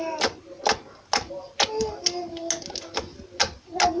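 Red slime being slapped and pressed by hand on a tabletop, making sharp sticky smacks about twice a second. A child's voice hums or sings between the smacks.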